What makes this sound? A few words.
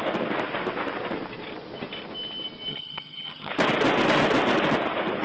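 thunder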